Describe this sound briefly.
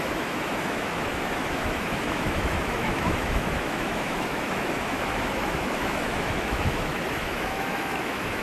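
Fast mountain river rushing over boulders in whitewater rapids, a steady rushing sound.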